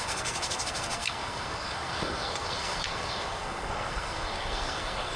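A few sharp light clicks and taps from a knife and small sharpening kit being handled, over a faint steady outdoor background. A quick run of faint high ticks comes in the first second.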